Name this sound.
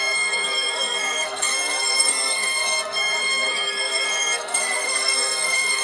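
CNC router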